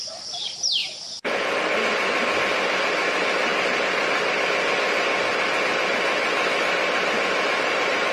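A single high call sweeping downward in pitch, from an Indian grey hornbill, about half a second in. After a sudden cut at about a second and a half, a steady, even hiss holds through the rest.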